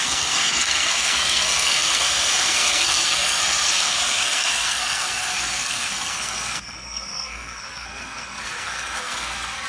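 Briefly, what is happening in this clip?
Toy Eggliner model trains running on their track, a steady whir and rattle of small motors and wheels.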